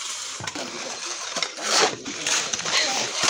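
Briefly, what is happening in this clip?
Shovels and hoes scraping and slapping through wet concrete, with water spraying from a hose onto the slab.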